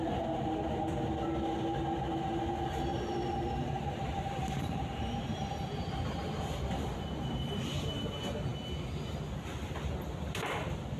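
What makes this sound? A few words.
metro train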